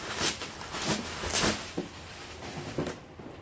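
Plastic bubble wrap rustling and crinkling as a boxed action-figure set is pulled out of it, in several short crackles, going quieter over the last second.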